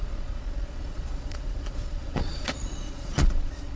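2018 Jeep Cherokee's 60/40 split rear seatback being folded flat: a few sharp clicks, then the seatback lands with a loud thump about three and a half seconds in, over a steady low hum.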